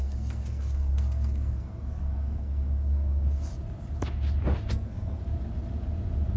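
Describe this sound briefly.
Low, steady rumble of a car's interior heard from the back seat through a phone's microphone, in heavy traffic, with scattered clicks and rustles of the phone being handled.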